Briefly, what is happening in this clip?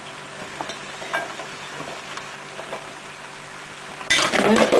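Chopped carrots being tipped into a cooking pot: a few light knocks.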